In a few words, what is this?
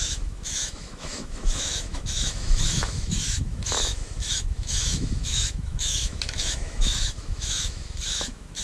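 spray can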